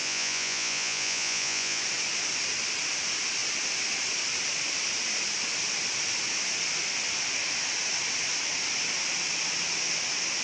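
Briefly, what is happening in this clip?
Water pouring over a low concrete weir and churning into white water below it.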